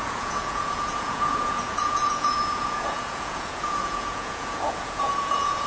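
Sheep bells on a feeding flock ringing almost without a break: a steady metallic ringing with small clinks over it.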